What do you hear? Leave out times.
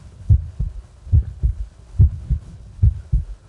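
A person's heart beating at rest: a steady, even rhythm of paired low thumps, the lub-dub of each heartbeat.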